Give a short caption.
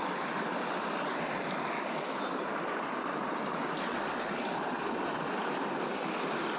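Steady rush of river current flowing past.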